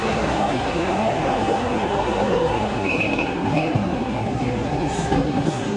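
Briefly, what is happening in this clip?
A Kobe Municipal Subway train pulling away.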